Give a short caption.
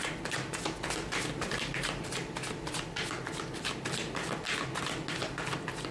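A deck of tarot cards being hand-shuffled.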